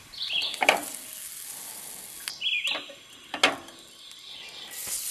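Butter sizzling in a frying pan on a propane camp stove, the sizzle growing much louder near the end. A few sharp knocks are heard, and a bird chirps twice.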